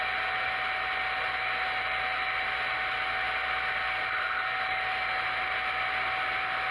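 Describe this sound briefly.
Steady workshop background: an even hiss with a thin, steady hum running under it. No cutting is heard.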